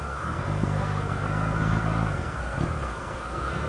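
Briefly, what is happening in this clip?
Motorcycle engine running on the move.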